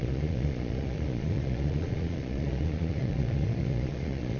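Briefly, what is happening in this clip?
Steady rumble of a Lufthansa Boeing 747-8 heard from inside the economy cabin.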